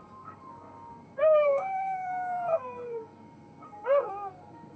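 Dog howling: the end of one howl at the start, then a long howl about one and a half seconds in that holds and then slides down in pitch, and a short rising-and-falling howl near the end.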